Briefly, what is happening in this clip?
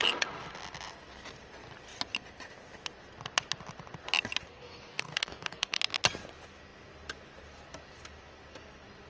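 Plastic dashboard trim of a Land Rover being pried and handled: irregular clusters of sharp clicks and knocks.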